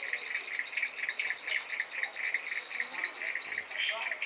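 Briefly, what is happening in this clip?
Insects chirping, cricket-like: a fast, even pulsed trill that carries on without a break.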